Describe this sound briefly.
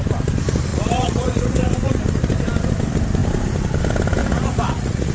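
Trials motorcycle engines running close by, idling with the throttle blipped now and then so the revs rise and fall.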